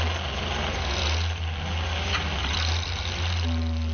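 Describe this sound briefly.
Demolition derby car engines running and revving, heard close up from a camera mounted on a car, with a heavy steady drone and pitch rising and falling as the engines rev.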